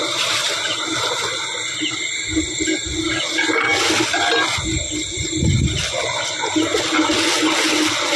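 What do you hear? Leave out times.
Water running and trickling through a concrete channel at night, under a steady chorus of night creatures.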